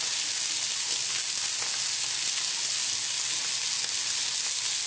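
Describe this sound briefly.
Cod fillets frying skin-side down in a very hot oiled pan: a steady, really loud sizzle. The loud sizzle is the sign that the pan is hot enough to crisp the skin and keep the fish from sticking.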